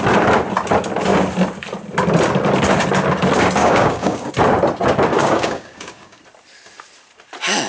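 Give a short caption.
Homelite electric chainsaw running and cutting through a tree branch, its motor hum under a harsh rasping of the chain in the wood.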